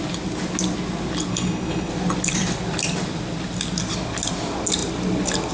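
A person chewing a bite of kousa dogwood fruit skin with the mouth closed: faint, irregular wet clicks and crunches, about one every half-second to second, over a low steady room hum. The skin is leathery, sandy and gritty.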